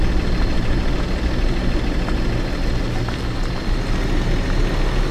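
Car engine idling with a low steady hum that slowly gets quieter.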